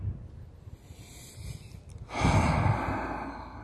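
A man breathing close to the microphone: a faint drawn-in breath, then a long, rushing exhale starting a little past two seconds in.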